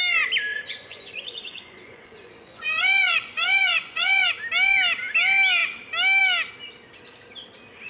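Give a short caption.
Male Indian peafowl (peacock) calling in runs of short, loud honks, each rising and falling in pitch: three in a row.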